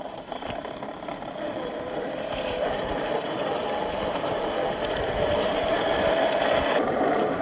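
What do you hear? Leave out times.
Electric motor and gear whine of a 1/10-scale RC crawler with a 27-turn brushed motor, crawling over rocky dirt, its pitch wavering as the throttle changes. A few sharp clicks and knocks of tyres and chassis on stones.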